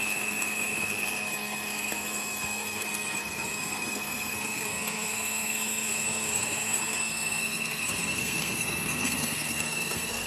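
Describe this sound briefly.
Electric hand mixer running at steady speed with a high motor whine, its beaters whisking cake batter in a plastic bowl.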